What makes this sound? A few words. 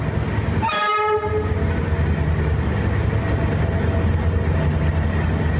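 train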